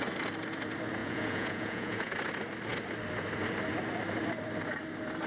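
John Deere 260 skid steer's diesel engine running at a steady drone while the machine grades a dirt track with its bucket down.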